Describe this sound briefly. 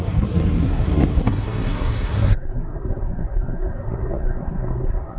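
Rallycross car driving hard on a dirt course, heard from a roof-mounted camera: heavy wind buffeting on the microphone over the engine's steady drone and the rumble of the tyres on the dirt.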